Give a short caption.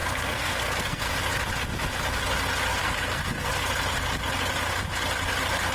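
Diesel engine of a 2005 Peterbilt 379 semi truck idling steadily with a deep, even drone.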